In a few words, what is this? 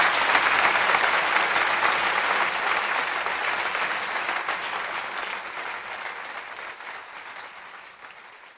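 crowd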